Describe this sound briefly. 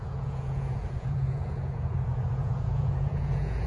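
Road traffic passing.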